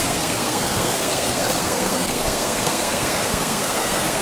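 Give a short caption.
Shallow river running over rocks in small rapids: a steady rush of flowing water.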